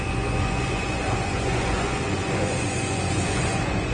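Richpeace automatic single-head sewing machine running: a steady mechanical hum with a constant high whine over it, and a high hiss that drops away near the end.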